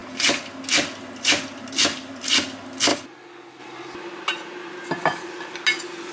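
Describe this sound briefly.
Knife chopping on a cutting board.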